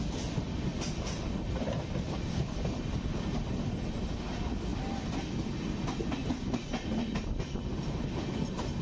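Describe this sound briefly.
Wheel clatter and rushing air at the open door of a moving express train, while another train's coaches pass close by on the adjacent track.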